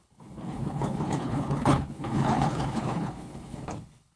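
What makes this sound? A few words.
sliding door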